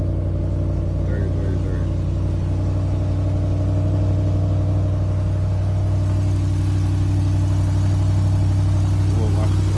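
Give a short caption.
Cold start of a Jeep Grand Cherokee SRT8's 6.1-litre HEMI V8 with a cold air intake.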